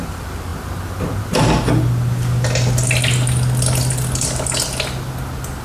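Plastic quick-connect fuel line snapping loose from a VW/Audi 2.0T inline fuel filter with one sharp click. A few seconds of hissing, trickling spatter follow, like residual fuel escaping from the opened line, over a steady low hum.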